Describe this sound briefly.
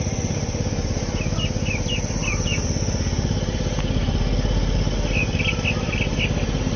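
Outdoor ambience: a steady high insect drone over a low rumble.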